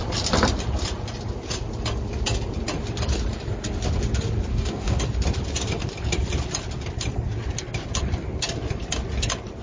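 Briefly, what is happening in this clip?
Small truck driving on a rough dirt road, heard from its open cargo bed: a steady engine and road rumble with frequent sharp rattles and knocks from the jolting bed.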